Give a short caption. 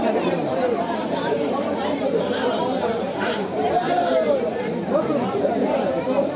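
Crowd chatter: many people talking over one another close by, with no single voice standing out.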